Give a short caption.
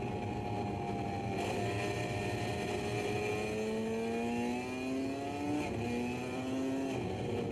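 Two-stroke motorcycle engine revving hard, its pitch climbing through the revs and dropping back several times as it changes gear and eases off. It is a dubbed-on recording, not the bike in the picture.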